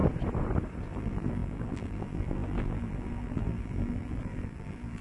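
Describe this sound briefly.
Segway's electric drive motors whining, the tone rising slowly as it picks up speed, under wind buffeting the microphone.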